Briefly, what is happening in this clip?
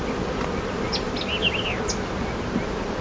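Honey bees buzzing steadily in the air around an opened hive, the colony stirred up by the inspection.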